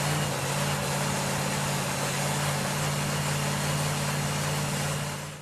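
Supercharged engine of a front-engined slingshot dragster idling steadily, then fading out near the end.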